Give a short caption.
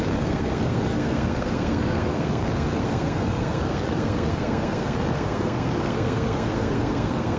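A small propeller-driven aircraft's motor and propeller drone steadily, heard from a camera mounted on the aircraft, with rushing wind noise.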